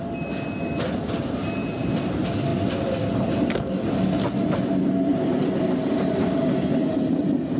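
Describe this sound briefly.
Electric passenger trains running through the station, their wheels clattering over rail joints and points.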